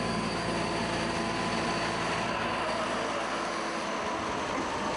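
Compact telescopic loader's engine running steadily, with a thin steady whine over it, as the machine carries a loaded pallet and lifts it into a truck.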